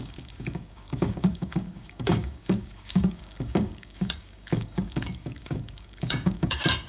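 A fork pressing and stirring wet lace curtain pieces in a stainless-steel bowl of pink acrylic dye bath, making irregular soft wet squelches and dabs. A few sharper clicks come near the end.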